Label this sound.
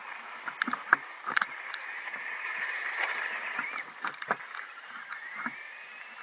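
RC truck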